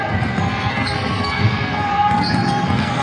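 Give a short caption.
Sounds of a basketball game in an echoing sports hall: sneakers repeatedly squeaking in short chirps on the court floor, the ball bouncing, and players and spectators calling out.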